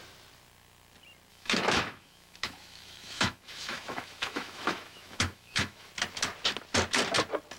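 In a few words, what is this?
typewriter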